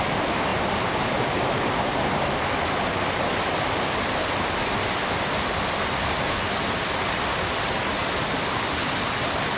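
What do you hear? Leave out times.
Water gushing steadily from pipes into tanks crowded with live eels, a continuous rush and splash of churning water.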